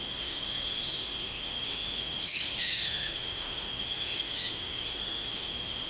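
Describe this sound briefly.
A steady, high-pitched, fast-pulsing trill of insects.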